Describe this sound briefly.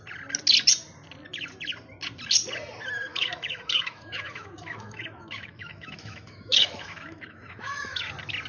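Budgerigars chirping and squawking: an irregular run of short, sharp, high chirps, with softer chattering warbles between them.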